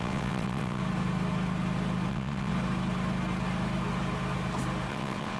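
Steady low hum of background room noise, which drops away about five seconds in, just after a faint click.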